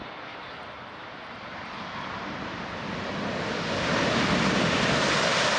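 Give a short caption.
Boeing 787-9 jet airliner on its landing rollout.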